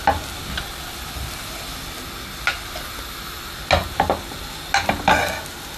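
Duchess potato cakes sizzling in butter in a non-stick frying pan, a steady frying hiss. A metal palette knife clicks and scrapes against the pan several times, at the start and then from the middle on.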